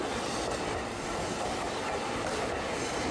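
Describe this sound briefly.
A JR 211 series electric multiple unit rolling past at close range: a loud, steady rumble of wheels on rail.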